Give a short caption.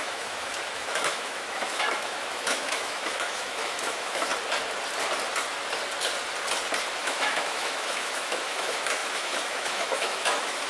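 Steady rain falling on wet fallen maple leaves and puddle water: an even hiss with frequent, irregular close drop hits standing out from it.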